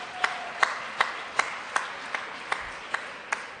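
Audience applauding in a large hall, with sharp single claps standing out at an even pace of about two and a half a second.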